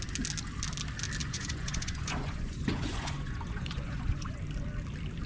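Water splashing and trickling at the side of a boat as a hooked fish is reeled up to the surface, over a low steady engine hum.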